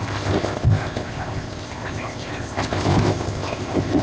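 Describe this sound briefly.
Soft rustling of hay and fur nesting material as a hand touches nine-day-old baby rabbits and they stir.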